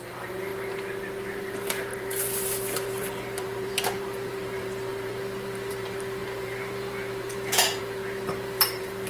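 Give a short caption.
Microwave oven: a click.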